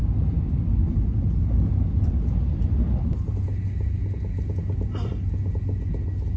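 Steady running noise inside a Shinkansen bullet train carriage at speed: a low rumble with a soft hiss above it.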